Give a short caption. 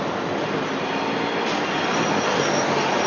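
A freight train of grain hopper cars rolling past.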